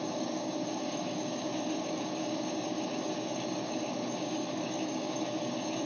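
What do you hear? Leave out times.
Recorded sounds of a Metra MP36PH diesel locomotive played through a Kato Sound Box speaker.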